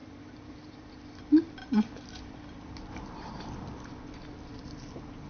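A person chewing and eating fish with rice close to the microphone, with two short, louder mouth sounds about one and a half seconds in, over a steady low hum.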